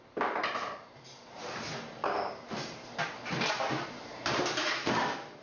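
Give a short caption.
Repeated knocks and metallic clattering as the sheet-metal outer cover of a microwave oven is hammered and pried loose and pulled off, the strikes coming irregularly, some sharp and loud.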